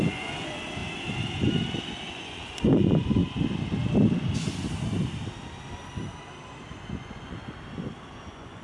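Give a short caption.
Class 323 electric multiple unit pulling away, its traction motors giving a whine of several tones that climbs steadily in pitch as the train accelerates, with irregular low rumbling underneath. The sound fades as the train draws away.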